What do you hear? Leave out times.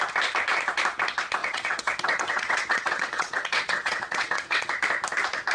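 A small group of people applauding with separate, distinct hand claps.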